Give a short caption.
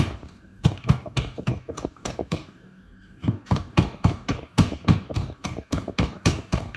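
A knife's wooden handle pounding raw potato pieces in a small metal cup, crushing them toward a juice.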